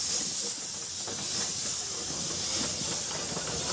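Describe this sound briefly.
Narrow-gauge steam locomotive hissing steadily as it pulls its carriages past, steam blowing from around its cylinders.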